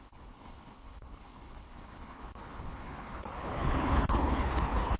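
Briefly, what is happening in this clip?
A small city car driving past on a street: road and engine noise.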